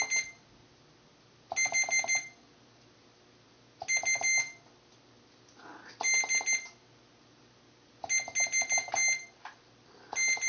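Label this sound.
multimeter beeper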